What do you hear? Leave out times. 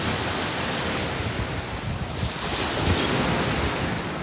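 Ocean surf breaking and washing up a beach.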